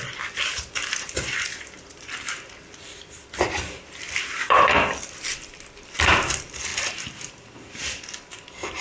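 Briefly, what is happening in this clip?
Chef's knife slicing raw beef into thin pieces on a wooden cutting board: each stroke is a short cutting sound ending in a tap of the blade on the board.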